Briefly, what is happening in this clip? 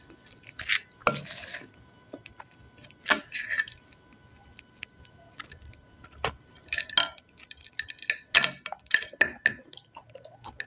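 Close-up eating sounds: irregular crunching bites and chewing of a dry, crumbly gray slab, with sharp wet mouth clicks in between and a few louder crunches.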